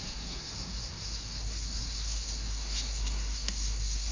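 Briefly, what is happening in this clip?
Outdoor ambience: a steady high insect drone over a low steady rumble.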